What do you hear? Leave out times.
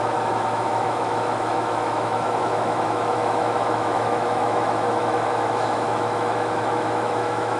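HO scale model diesel locomotives shoving a string of freight cars along the yard track.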